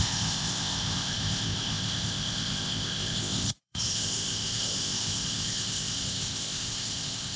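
Steady outdoor background noise: a continuous high hiss over a low hum, with no distinct events. It drops out completely for a split second just under four seconds in.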